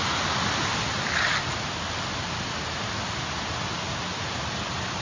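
Steady rushing of creek water running over rocks.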